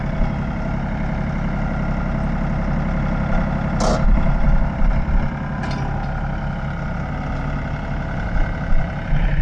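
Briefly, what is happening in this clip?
Kioti compact diesel tractor running steadily as it tows a chicken coop trailer.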